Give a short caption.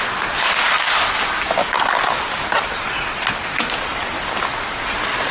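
A few scattered knocks and taps of things being handled inside a car.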